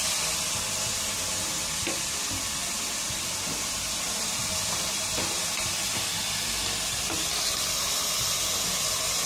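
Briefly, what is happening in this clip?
Onion and spice masala sizzling steadily in an aluminium pressure cooker on a gas burner.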